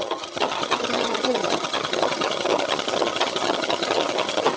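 Flat-bed sewing machine running steadily while stitching a leather sandal-upper strap: a fast, even rattle of needle strokes that starts abruptly and carries on without a break.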